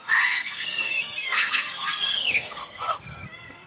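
Large troop of gelada monkeys calling: many overlapping high-pitched squeals and screeches that glide up and down, dense and loud through the first two and a half seconds, thinning out and quieter near the end.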